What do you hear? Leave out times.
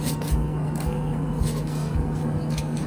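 Steady low hum with faint soft handling noises from hands tearing apart soft, freshly cooked naan.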